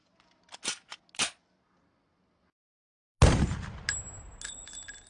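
A few sharp clicks, then about halfway through a loud heavy hit that dies away over about two seconds. Two high metallic pings ring out within that fading tail.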